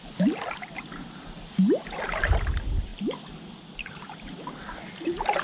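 Creek water gurgling and sloshing around a wading angler, with a few short rising gurgles and a soft low thump.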